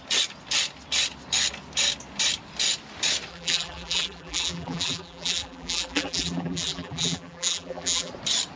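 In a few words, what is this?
ratchet wrench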